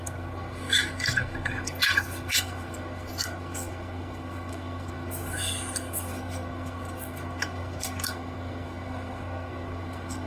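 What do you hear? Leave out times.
Scattered clicks and taps of plastic model parts and hobby tools handled on a cutting mat, over a faint steady hum.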